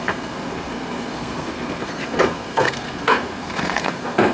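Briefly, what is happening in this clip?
Handling noise of a small inverter control circuit board: a few light taps.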